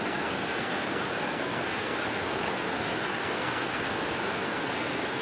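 Rocky mountain river rushing over boulders in white-water rapids: a loud, steady rush of water.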